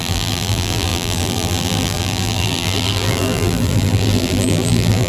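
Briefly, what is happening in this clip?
Steady low background rumble.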